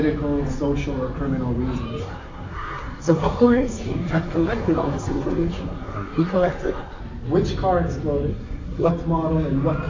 Bildmuseet. Umeå.
Passing artist talk/tour